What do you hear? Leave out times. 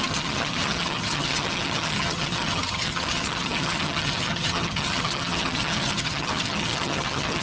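Hail and heavy rain drumming hard on a car's roof and windshield, heard from inside the car: a dense, steady clatter, very loud.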